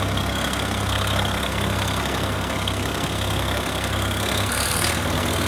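Swaraj tractor's diesel engine running steadily at low revs.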